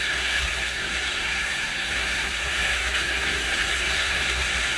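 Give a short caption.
Snowmobile engine running along a trail at steady speed under a constant rush of noise.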